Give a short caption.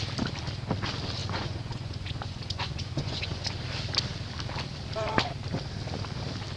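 Dry leaf litter crackling and rustling under macaques moving over the forest floor, over a steady low hum.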